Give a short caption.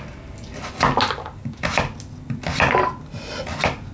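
Kitchen knife slicing raw sweet potato, each stroke ending in a knock on the cutting board.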